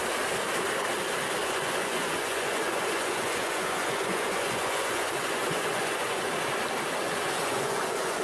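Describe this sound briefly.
Steady rush of river water running over a shallow rocky riffle. The river is running high after recent rain.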